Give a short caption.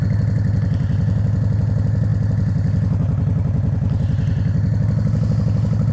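Yamaha Drag Star 650's 649 cc V-twin running at low revs as the bike rolls slowly through a low-speed manoeuvre.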